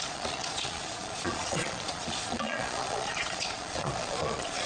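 Wooden spatula stirring a liquid chicken stew in coconut milk in a nonstick pan: faint, scattered scrapes and soft knocks against the pan, with a little sloshing.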